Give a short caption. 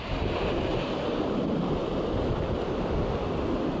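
Sea surf washing and foaming over granite shore rocks.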